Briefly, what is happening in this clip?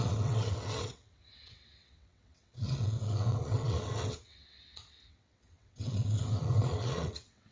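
Steel butter knife scraped across a sharpening stone, grinding off its serrated teeth.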